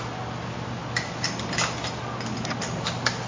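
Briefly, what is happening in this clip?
Cordless drill being handled and worked.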